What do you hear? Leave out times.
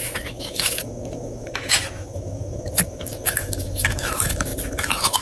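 Glossy slime being kneaded and pressed by hand, making a fast, irregular run of sticky clicks, crackles and small pops.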